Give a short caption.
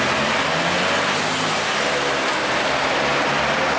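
Town road traffic: a motor vehicle drives past.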